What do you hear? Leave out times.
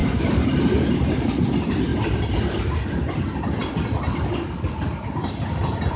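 Freight cars of a long mixed freight train rolling past: boxcars, tank cars and covered hoppers, their wheels clacking steadily over the rail joints.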